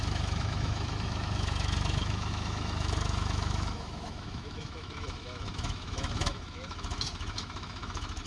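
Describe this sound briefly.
Swaraj 744 XT tractor's three-cylinder diesel engine running while the tractor sits with its tyres sunk in sand.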